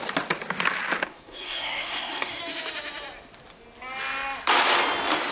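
Goat bleating: one long call, then a shorter one about four seconds in. Dry feed rattles as it is poured from a plastic bucket at the start, and again, loudest, near the end.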